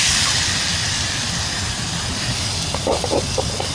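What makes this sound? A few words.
frying meat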